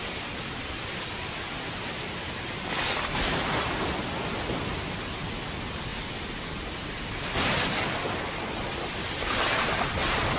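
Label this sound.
wind noise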